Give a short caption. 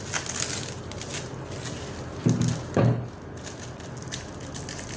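Plastic cling film crinkling and crackling as it is pulled and stretched over a bowl of dough, with a few short low bumps.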